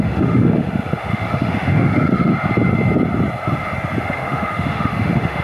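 Jet airliner's twin turbofan engines running at taxi power as the plane rolls past: a steady whine over a fluctuating low rumble.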